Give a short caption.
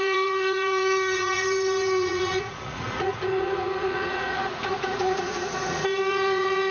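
Truck air horns sounding long, overlapping held blasts as the trucks roll past one after another.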